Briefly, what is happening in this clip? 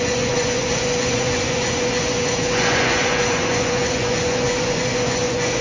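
Stainless steel hammer-type powder grinding mill running steadily: a constant hum with a steady rushing of air blowing through into the cloth collection bag.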